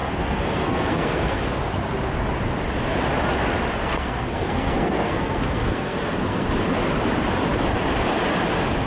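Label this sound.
waves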